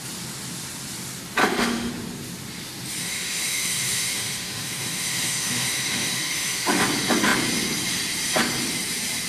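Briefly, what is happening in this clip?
A heavy steel box beam hanging from crane slings knocks and clanks against the welding column's carriage as it is guided into place.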